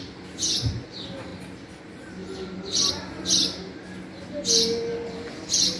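Male house sparrow chirping: about seven short, high cheeps spaced irregularly, roughly one a second.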